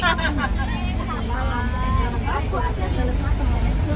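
Women's voices chattering inside a bus cabin over the low, steady rumble of the bus's idling engine.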